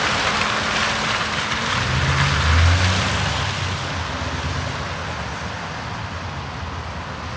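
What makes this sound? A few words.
truck engine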